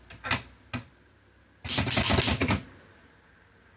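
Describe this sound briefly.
Typing on a 1943 Erika 5Tab portable typewriter: the typebars strike the platen in quick runs of sharp clacks, broken by short pauses.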